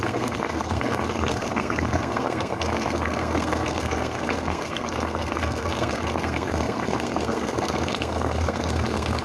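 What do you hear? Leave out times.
Vegetable stew in tomato sauce bubbling at a steady boil in a pan: an even hiss thick with small pops of bursting bubbles.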